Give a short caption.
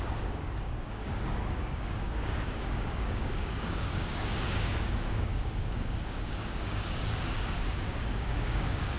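A car driving on wet roads in rain: a steady low engine and road rumble under a continuous hiss of tyres on water, the hiss swelling briefly several times.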